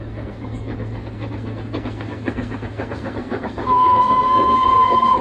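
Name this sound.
steam locomotive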